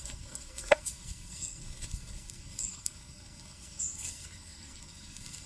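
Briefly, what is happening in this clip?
Knife scoring a whole raw chicken on a wooden cutting board: soft cutting and handling sounds.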